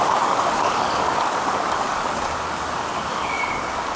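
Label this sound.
rain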